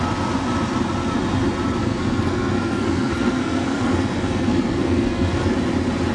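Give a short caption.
Steady rush of airflow around a DG-300 glider's canopy, heard from inside the cockpit, with a faint thin high tone held for the first two-thirds.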